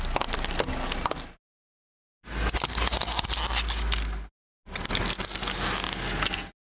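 A car tyre rolling slowly over brittle objects on gritty asphalt: crunching and crackling with many sharp snaps. The sound comes in four short bursts, each cut off abruptly by silence, and the middle burst carries a steady low rumble.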